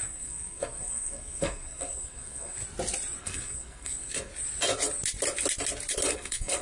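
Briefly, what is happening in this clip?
Gas camping stove being lit.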